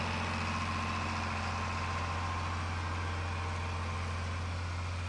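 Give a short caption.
John Deere tractor engines running steadily under load while pulling tillage implements, a loud low hum.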